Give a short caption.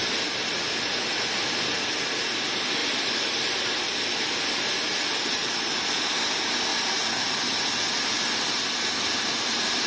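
Machinery of an automatic wire mesh welding line running, with its belt-driven wire straightening and feeding units.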